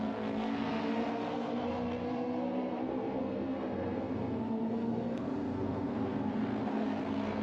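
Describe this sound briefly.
A pack of Japanese auto race motorcycles with 600 cc twin-cylinder engines racing around the oval at full throttle. Several engines overlap, their pitches rising and falling as the bikes sweep past.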